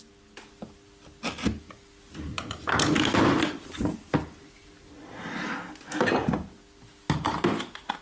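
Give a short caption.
Hard plastic toolbox being handled and unpacked: repeated knocks, clicks and thunks of the plastic case and lid.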